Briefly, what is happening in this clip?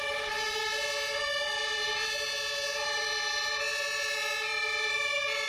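Fire engine two-tone sirens (German Martinshorn) sounding steadily.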